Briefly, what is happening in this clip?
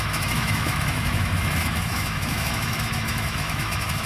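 1983 Polaris Indy Trail 433cc snowmobile's two-stroke engine idling steadily.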